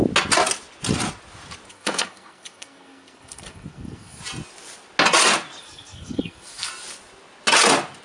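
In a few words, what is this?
shovel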